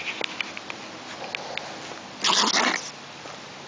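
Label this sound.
pet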